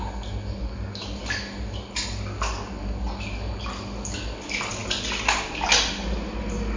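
Water splashing and sloshing in a plastic tub as a baby monkey moves about in it, in irregular short splashes with the loudest about five and a half seconds in, over a steady low hum.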